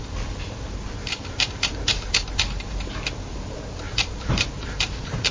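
A run of sharp, irregular clicks, about three or four a second, starting about a second in and pausing briefly in the middle, over a low steady rumble.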